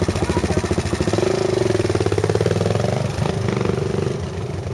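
Dirt bike engine pulling uphill with a fast, even pulsing beat; it revs harder from about a second in to around three seconds, then eases off near the end.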